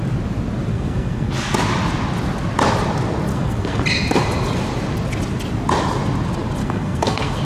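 Tennis rally on an indoor hard court: sharp racket hits and ball bounces about every one and a half seconds, starting about one and a half seconds in, with short squeaks of shoes on the court twice, over a low hum of the hall.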